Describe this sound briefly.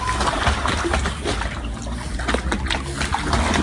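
A dog paddling in a swimming pool, its strokes churning the water into small, irregular splashes.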